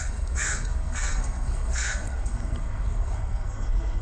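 A bird calling about four times in quick succession, about half a second apart, over the first two seconds, over a steady low hum.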